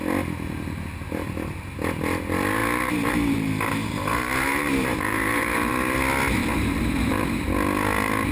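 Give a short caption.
Honda XR 250 Tornado single-cylinder trail-bike engine running through slow traffic.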